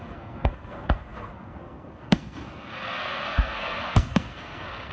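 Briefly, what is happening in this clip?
Aerial firework shells bursting in a display.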